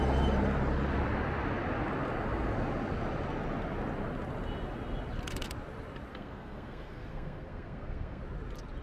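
Road traffic on a busy multi-lane city street, loudest at first as a car passes close and then easing off. A camera shutter clicks once about halfway through.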